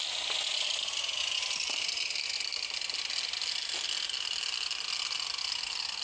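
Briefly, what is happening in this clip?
Electric angle grinder working Carrara marble.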